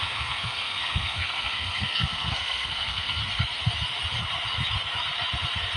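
Steady machinery and airflow noise inside a freighter's cargo deck, with irregular low thuds and rattles from cargo being handled on the roller floor.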